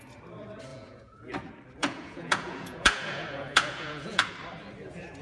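Metal knocking and clinking on a riding-tractor transmission case as its halves are worked apart: about seven sharp, ringing strikes, starting about one and a half seconds in and spaced roughly half a second apart, over low background voices.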